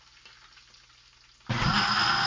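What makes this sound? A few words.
blender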